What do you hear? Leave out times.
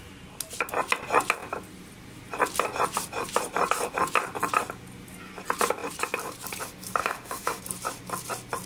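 Stone roller crushing and grinding onion, garlic, ginger and green chillies on a flat stone grinding slab (shil-nora) to make a spice paste.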